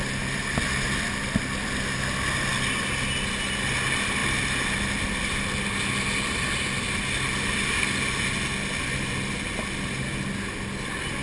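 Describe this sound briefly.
Water rushing along the hulls of a moving catamaran, with wind on the microphone.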